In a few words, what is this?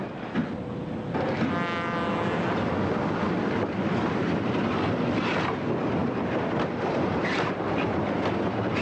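roller coaster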